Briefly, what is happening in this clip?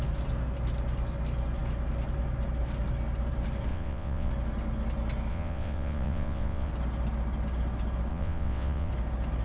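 Detroit Diesel 12.7 Series 60 inline-six in a Freightliner Classic XL semi truck pulling steadily, heard with a high whine that rises and holds.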